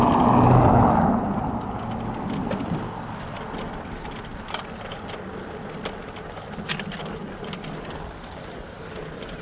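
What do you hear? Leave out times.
Bicycle riding along a street: steady tyre and road noise with light ticking from the chain and freewheel.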